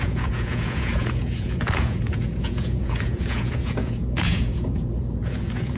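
A puppy romping with a fleece rope toy on a carpeted floor: two sharp thumps about two and a half seconds apart, over a steady low hum.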